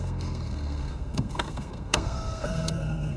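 A car's electric window motor running for about a second and a half, starting with a click. It is followed by a few sharp clicks and knocks inside the car.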